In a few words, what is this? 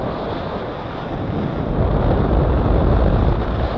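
wind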